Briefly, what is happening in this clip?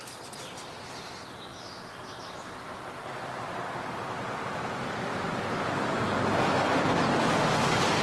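A vehicle passing by.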